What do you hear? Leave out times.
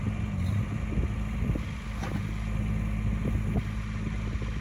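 Small Kubota diesel engine of a mini excavator running steadily under hydraulic load while the boom, arm and bucket are worked.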